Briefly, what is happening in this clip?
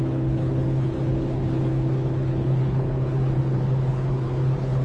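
Motorboat engine running steadily under way, a constant hum over a rush of water and wind noise.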